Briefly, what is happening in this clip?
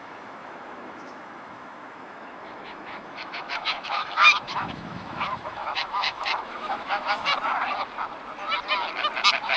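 Geese honking.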